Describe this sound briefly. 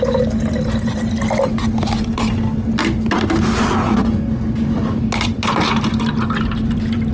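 Distilled water poured in several goes from a foam cup into the open glass base of a snow globe, trickling and splashing.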